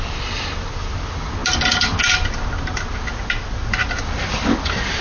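A few light metallic clinks and taps as small steel parts are fitted and handled against the aluminium gearbox bell housing, the clearest pair about two seconds in, then a louder rattling scrape near the end.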